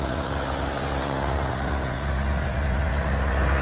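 Small two-stroke paramotor (powered paraglider) engine droning steadily overhead, getting louder a little past halfway.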